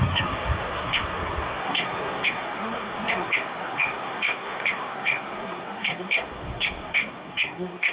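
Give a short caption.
Andean flicker calling.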